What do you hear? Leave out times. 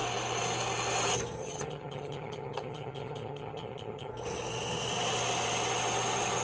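Drill press motor running steadily while a 3/16-inch bit drills out holes in an aluminium hub-motor end cover to enlarge them for cooling.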